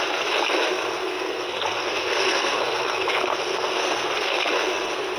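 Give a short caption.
Fisher-Price Luminate bassinet's built-in soothing sound.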